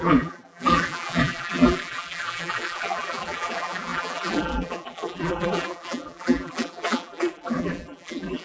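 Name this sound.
pig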